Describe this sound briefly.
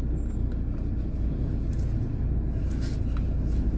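Car driving slowly on a rough street, heard from inside the cabin.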